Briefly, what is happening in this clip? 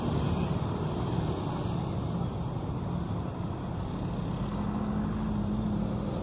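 City street traffic: a steady wash of vehicles going by.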